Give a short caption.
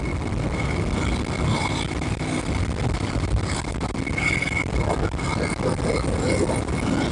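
Moto Guzzi Eldorado's big-bore (nearly 1000cc) transverse V-twin running steadily while the motorcycle is ridden, under a steady rush of wind noise.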